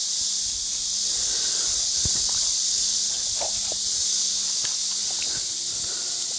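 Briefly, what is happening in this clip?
A steady high hiss throughout, with a few scattered knocks and soft thumps as a large raw pig's head is handled and set down on a concrete slab.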